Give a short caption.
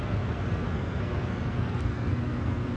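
Steady low electrical-sounding hum on two notes over an even rushing noise, the drone of a riverside brick powerhouse's machinery and water.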